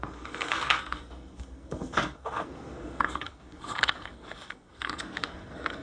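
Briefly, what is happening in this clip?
Cardboard board-game tokens being handled and set down on a table: irregular small clicks and rustles.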